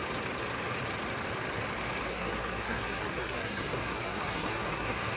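Steady rumble and hiss of a large tour bus idling close by.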